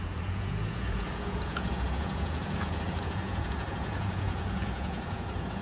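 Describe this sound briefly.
Steady low rumbling background noise, with a few faint ticks.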